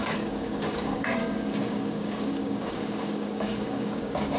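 Wooden spoon stirring risotto in an enamelled cast-iron pot, knocking against the pot's side several times; the sharpest knock, about a second in, rings briefly. A faint steady hum lies underneath.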